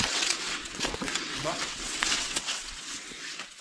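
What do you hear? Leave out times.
Footsteps crunching on dry leaf litter and twigs on a forest trail, with irregular crackles and the rustle of brushed plants and clothing.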